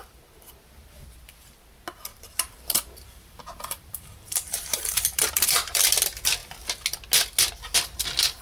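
Duct tape being pulled off the roll, a dense crackling rip with scattered clicks before it, mixed with scissors handling and snipping, and a soft thump near the end.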